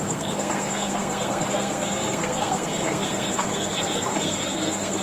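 Insects trilling: a continuous high-pitched trill, with a lower chirp repeating about twice a second, over a low steady hum.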